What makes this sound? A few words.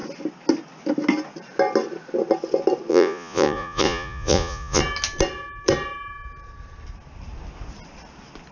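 hammer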